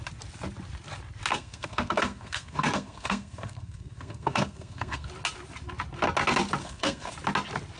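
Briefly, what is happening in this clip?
Irregular knocks, taps and rattles of plastic as PVC pipe fittings, a corrugated plastic hose and a plastic container are handled and pushed together. They come in clusters with short pauses between them.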